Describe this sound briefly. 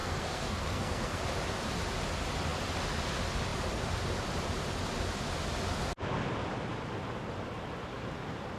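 Rushing water of a rocky stream cascading over boulders, a steady even rush.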